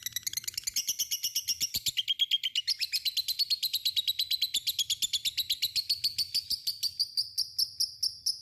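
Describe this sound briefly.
Lovebird giving the long, fast chattering trill called ngekek.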